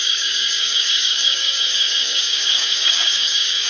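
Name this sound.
insects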